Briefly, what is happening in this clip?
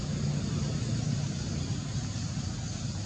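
A steady low rumble with a hiss over it, like a motor or road traffic running nearby.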